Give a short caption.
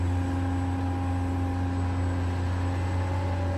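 Radio-controlled hydraulic excavator working: a steady low hum from its hydraulic pump and motor, with whining tones that shift in pitch as the boom and bucket move.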